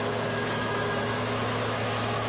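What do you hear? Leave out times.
Claas Tucano 320 combine harvester's engine running.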